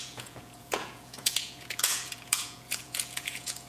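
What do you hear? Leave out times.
Hands handling the plastic housing of an AcuRite weather-station sensor and a stack of AA batteries while opening its battery compartment: scattered plastic clicks, taps and scrapes.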